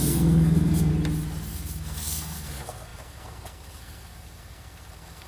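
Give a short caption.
Hands handling a MacBook Air's aluminium bottom case.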